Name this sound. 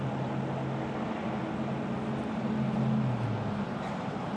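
engine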